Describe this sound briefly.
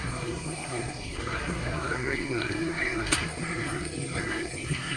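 Birds calling again and again in the background over a steady low rumble.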